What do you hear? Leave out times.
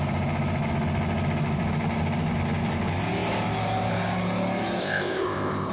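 Turbocharged Ford-powered Fox Body Mustang drag car launching and running down the strip at full throttle beside its opponent.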